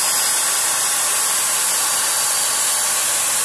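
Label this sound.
circular saw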